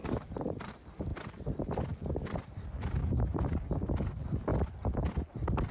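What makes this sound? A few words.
horse hooves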